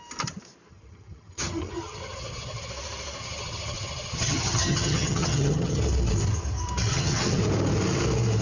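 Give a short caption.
Chevrolet pickup's 350 V8 started with its exhaust removed, running open-exhaust.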